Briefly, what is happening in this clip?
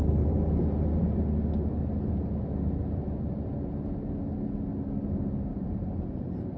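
Car engine and tyre rumble heard from inside the cabin while driving.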